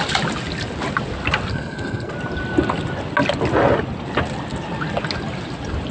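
Nylon gill net being handled by hand as fish are picked out of it: scattered rustles and small snaps, with one sharper click about three and a half seconds in, over a faint steady hiss of wind and water.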